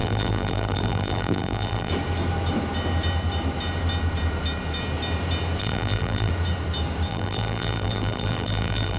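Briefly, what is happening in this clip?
Burlington Northern diesel freight locomotives running past close by.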